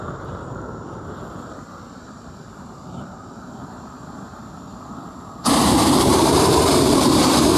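Propane torch on a 20-pound tank burning low with a steady hiss. About five and a half seconds in it is opened up to a loud full jet of flame for about two and a half seconds, then shut off sharply.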